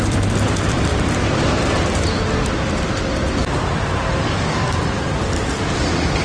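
Steady street noise with a low traffic rumble and a few faint clicks.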